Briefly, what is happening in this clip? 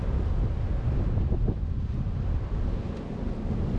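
Strong wind buffeting the microphone over the wash of surf on a rocky shore.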